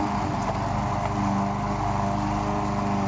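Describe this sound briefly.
Troy-Bilt push lawn mower's small gasoline engine running steadily as it cuts grass, with cutting noise over the engine's hum.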